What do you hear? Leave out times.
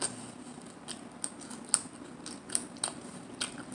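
Hard-shell taco being eaten close to the microphone.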